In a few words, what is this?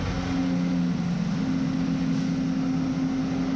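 pushback tug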